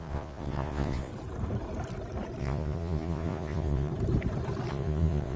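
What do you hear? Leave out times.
A boat's motor running steadily as the boat moves over the water.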